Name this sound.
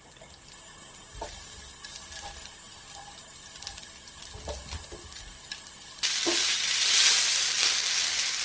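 frying noodles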